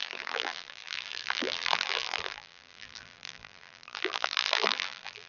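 A hooked fish splashing at the water's surface while being played to the boat, in two bouts: one lasting about two and a half seconds, then a shorter one about three and a half seconds in.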